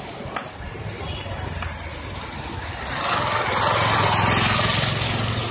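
A motorcycle passing close by on a wet road: its engine hum and tyre hiss swell to a peak and then fade as it rides away. A brief high squeal sounds about one and a half seconds in.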